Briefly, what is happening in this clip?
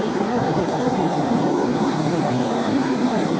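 Restoration air mover (a floor-standing blower fan used for drying out water damage) running, a steady, even rushing whoosh of moving air.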